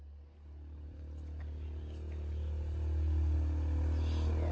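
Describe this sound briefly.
Polaris Sportsman 500 ATV's single-cylinder engine, fitted with an aftermarket Hotseat exhaust, running and revving as the quad drives through snow.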